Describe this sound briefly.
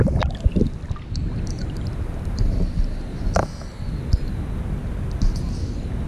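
Pool water sloshing around an action camera at the surface.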